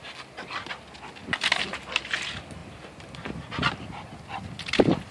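An 11-month-old pit bull panting hard in short, irregular, noisy bursts while it grips and hangs from a rope toy, the loudest burst near the end.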